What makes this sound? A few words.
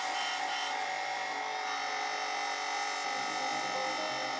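hydraulic press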